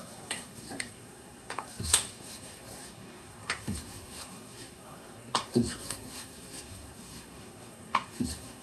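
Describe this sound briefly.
Rolling pin knocking and rubbing on the rolling surface as small puris are rolled out from dough, in irregular taps and clacks.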